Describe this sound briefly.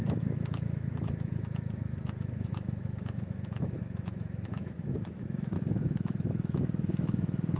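Hooves of a Sindhi mare trotting on a tarmac road while she pulls a two-wheeled cart, a steady clip-clop.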